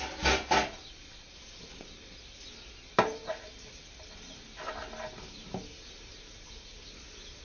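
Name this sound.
wire cutter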